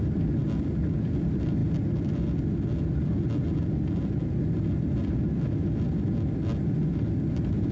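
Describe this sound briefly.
Steady jet engine and airflow noise inside the cabin of an airliner climbing out after takeoff: a loud, even, low rumble.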